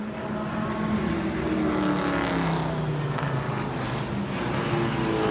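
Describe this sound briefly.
Race cars, a Porsche GT car and a V8 Trans Am Mustang among them, passing one after another at speed. Each engine's pitch falls as it goes by, with gear changes in between.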